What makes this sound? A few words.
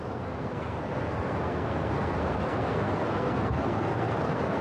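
river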